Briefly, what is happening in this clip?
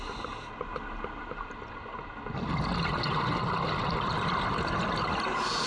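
Underwater noise picked up by a diver's camera: a steady hiss broken by bursts of bubbling from a scuba diver's breathing.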